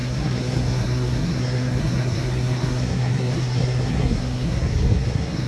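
A steady, low machine drone holding one constant pitch throughout, with a hiss above it.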